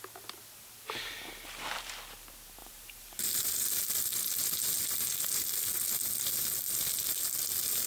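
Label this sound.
sizzling food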